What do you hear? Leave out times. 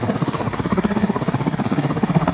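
Mi-17V5 military helicopter hovering.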